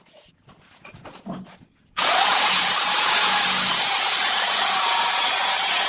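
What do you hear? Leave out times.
Handheld angle grinder cutting along a ceramic floor tile.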